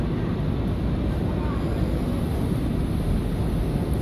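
Steady low background rumble, even and unbroken, with no distinct impacts or rhythm.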